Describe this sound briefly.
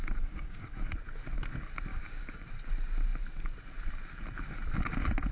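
Mountain bike descending a dirt forest trail: wind buffeting the microphone, tyres rumbling over the ground, and the bike clattering with scattered sharp clicks over bumps.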